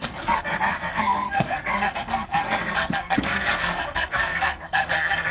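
Domestic geese honking over and over in quick successive calls. The sound cuts off suddenly near the end.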